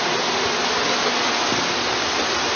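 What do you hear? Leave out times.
Water running steadily out of an outlet: a constant rushing hiss.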